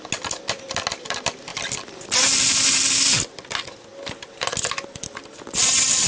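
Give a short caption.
Ratchet wrench loosening the power steering pump bolts: a run of quick ratchet clicks.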